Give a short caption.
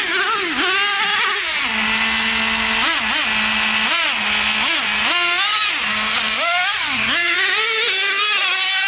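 Traxxas T-Maxx 2.5 nitro RC truck's small two-stroke glow engine revving up and down again and again as the truck is driven.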